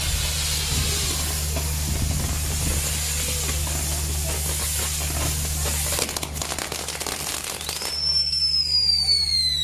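Fireworks on a castillo pyrotechnic tower burning: a steady rushing hiss of spark fountains, with a quick run of crackling pops about six seconds in. About eight seconds in, a loud whistling firework starts and falls steadily in pitch.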